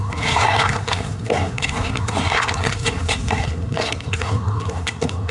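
Spoon stirring and scraping moist flattened green rice (cốm dẹp) in a plastic bowl, with irregular clicks against the bowl and the crinkle of a plastic glove.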